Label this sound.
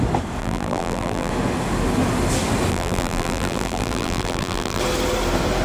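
train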